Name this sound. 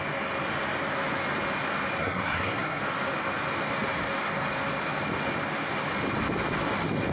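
aircraft engine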